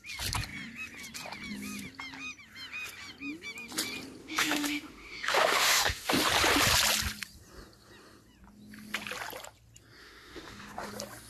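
Birds calling repeatedly: short, low, goose-like honks and many high chirps. About five to seven seconds in comes a louder stretch of splashing and sloshing as someone wades through shallow floodwater.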